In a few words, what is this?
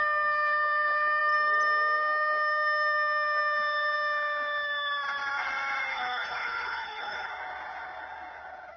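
rooster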